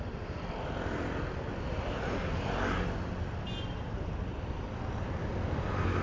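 City street traffic in a slow-moving queue: a steady low rumble of idling and creeping motor-scooter and car engines. A short high-pitched beep sounds a little before four seconds in.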